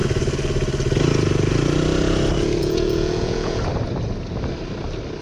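Motorcycle engine running, its pitch rising and falling a little, then fading over the last two seconds.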